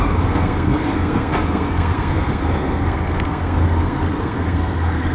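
A heavy vehicle passes very close: its engine gives a steady low hum over tyre and road noise, with two faint clicks.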